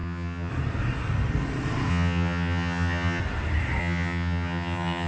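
Steady rumble of road traffic on a city street.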